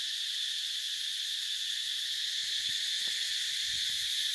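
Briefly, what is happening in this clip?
Dense chorus of forest insects: a steady, high-pitched drone that never lets up, with a few faint low thumps underneath.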